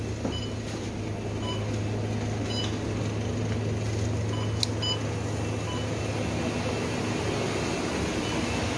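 A city bus's engine running with a steady low drone, heard from inside the passenger cabin, with a few short high beeps over it.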